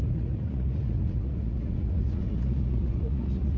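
Cabin noise inside an Airbus A321 moving on the ground after landing: a steady, loud low rumble from the engines and the rolling airframe.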